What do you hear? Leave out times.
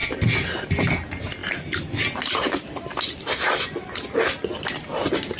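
A person eating rice and chicken curry by hand close to the microphone: irregular chewing, smacking and crunching, with fingers working the rice on a metal plate.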